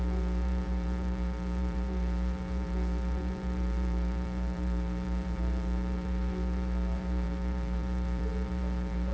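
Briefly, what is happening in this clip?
Steady electrical buzz: mains hum with many overtones that holds the same pitch and level throughout.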